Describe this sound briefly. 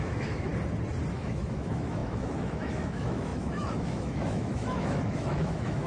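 Cruise ship colliding with a quay and a moored river boat, heard as a loud, continuous rumbling noise with wind buffeting the phone microphone. People's voices shout faintly through it.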